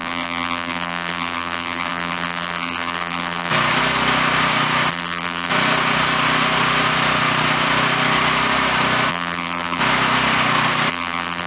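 Mini excavator's small gasoline engine running steadily at working speed while it powers the hydraulic boom and bucket digging a trench. The pitch wavers slightly now and then, and the sound fades out at the very end.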